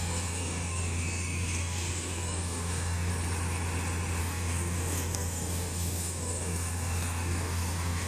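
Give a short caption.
Combine harvester's engine running steadily as it unloads threshed wheat grain through its auger.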